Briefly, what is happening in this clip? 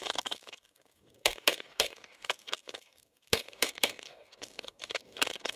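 Many gunshots fired in quick strings with short breaks between them.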